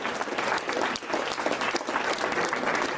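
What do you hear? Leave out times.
Audience applauding steadily, a dense patter of many hands clapping.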